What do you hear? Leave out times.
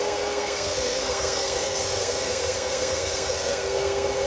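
Graco FinishPro HVLP 9.0 turbine running with a steady whine while its spray gun hisses in repeated bursts as paint is sprayed onto a steel air tank.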